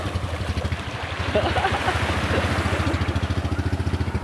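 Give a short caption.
An engine idling with a steady, rapid putter, over the wash and splash of small surf waves.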